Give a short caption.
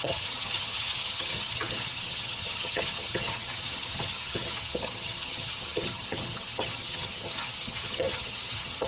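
Sliced onions sizzling in hot oil in a wok, with a steady hiss, while a wooden spatula stirs them, knocking and scraping against the pan again and again.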